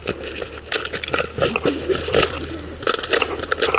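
Irregular crunching and clicking close to the microphone, from the player's gear and the dry, crumbly dirt as he shifts behind cover, with a denser cluster of clicks about three seconds in.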